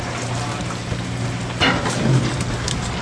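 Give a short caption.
A party boat's engine running with a steady low hum, with scattered sharp clicks and knocks on top.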